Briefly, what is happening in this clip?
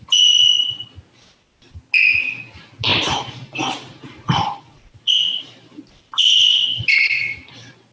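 Athletic sneakers squeaking on a hardwood floor during shadow-boxing footwork: about eleven short, high squeaks at an irregular pace, some with a light footfall thud.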